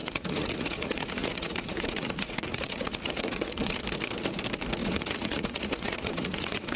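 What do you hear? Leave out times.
Rain and hail hitting the roof and windshield of a moving vehicle, heard from inside the cab: many sharp taps over the rumble of the drive.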